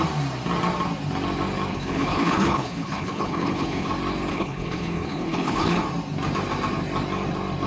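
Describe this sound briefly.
A 1929 Scott Flying Squirrel's two-stroke twin engine running just after its first start following restoration.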